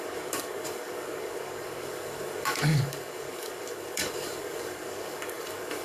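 Plastic spoon turning a half chicken over in a pot of simmering water, with light knocks of the spoon against the pot and the loudest knock about two and a half seconds in. The chicken is being flipped so it cooks evenly. A steady hum runs underneath.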